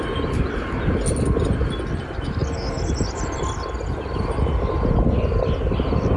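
Outdoor field ambience: wind rumbling on the microphone and rustling through tall grass as the camera moves, with a few faint high chirps around the middle.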